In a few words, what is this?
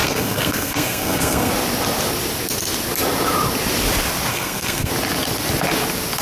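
hex key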